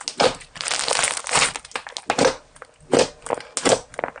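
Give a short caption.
Clear slime with makeup and glitter mixed in being squished and stretched by hand: irregular sticky clicks, crackles and pops in clusters, with a couple of brief pauses.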